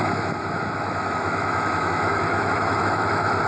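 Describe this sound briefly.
Steady engine and gravel-road tyre noise from a slow-moving vehicle, with a low hum throughout. The level dips briefly late on.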